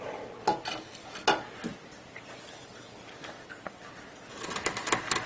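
A flat woodcarving chisel on wood: a few scattered light clicks and taps, then a quick run of scraping ticks in the last second or so as the chisel is set to the carving and begins to shave it.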